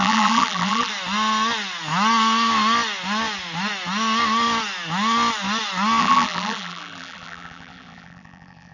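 Husqvarna 560XP two-stroke chainsaw revved up and let back down in quick bursts, more than once a second, as it cuts through spruce branches. About six and a half seconds in it drops to a steady idle.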